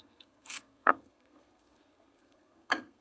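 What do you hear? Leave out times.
Dry clay (multani mitti) being crumbled by hand.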